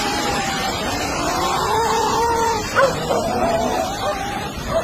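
An animal whining in long, wavering, rising and falling cries, broken by a short sharp yelp about three seconds in.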